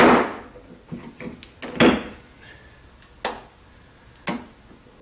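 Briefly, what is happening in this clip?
Glue-pull paintless dent repair puller yanking on the fender and snapping its glue tabs free, the dents popping back out of the car's sheet metal. About nine sharp pops come at irregular intervals.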